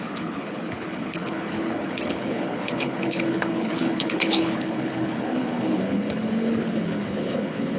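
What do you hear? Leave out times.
Manual caulking gun dispensing clear sealant.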